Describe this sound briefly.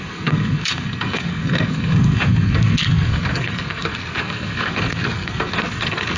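Steady rain with thunder rumbling.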